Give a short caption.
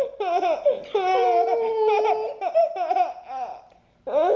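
A baby laughing in a run of high, wavering bursts.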